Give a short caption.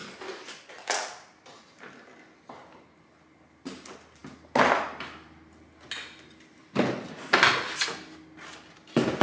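Diggs Revol dog crate, a plastic-framed wire-mesh crate, being unfolded and set up.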